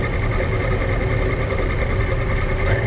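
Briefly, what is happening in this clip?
Yamaha XJ900 motorcycle's inline-four engine running under way at speed.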